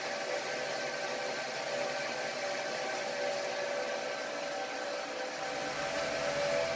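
Cooling fans of Huawei 1288H V5 1U rack servers running steadily: an even rush of air with several steady whining tones on top.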